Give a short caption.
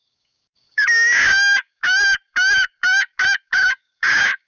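Female junglefowl cackling.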